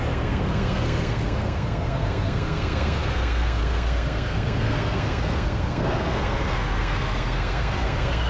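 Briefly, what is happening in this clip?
Steady low rumble of wind buffeting the microphone, mixed with engine and traffic noise from a motorcycle riding slowly through town traffic.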